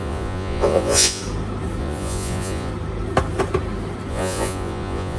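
Handling noises on a tabletop: a few sharp knocks and clatters about a second in and again around three and a half seconds, with a brief rustle after, as a steel ruler and a glass aquarium heater with its cord are set down. A steady low hum underneath.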